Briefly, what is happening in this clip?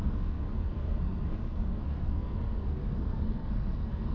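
Road and tyre noise heard inside a Tesla's cabin as it drives on a slushy, snow-covered highway.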